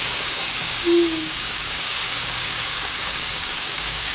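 Chopped leafy greens frying in a pan of hot oil, a steady sizzle. About a second in there is a brief low hum.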